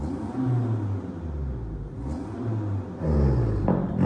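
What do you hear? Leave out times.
Perodua Kelisa engine revved over and over through an aftermarket valved performance exhaust.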